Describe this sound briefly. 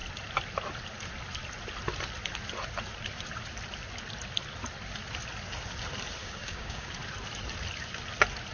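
Water trickling steadily, with scattered small clicks and knocks throughout.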